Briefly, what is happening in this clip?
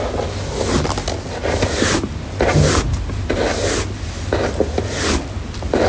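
Hairbrush strokes.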